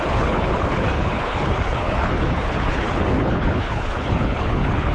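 Wind buffeting the microphone, over the steady wash of small waves breaking along the shore.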